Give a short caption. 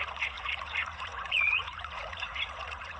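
Steady flowing water of a stream or small waterfall.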